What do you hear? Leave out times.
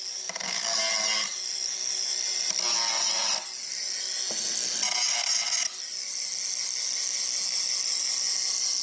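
A power drill running in a string of bursts, its high whine changing pitch under load between them.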